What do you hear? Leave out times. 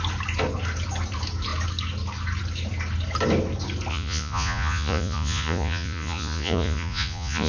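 A spatula stirring liquid chocolate agar-agar pudding mix in a large stainless steel pot: irregular sloshing and scraping, over a steady low hum.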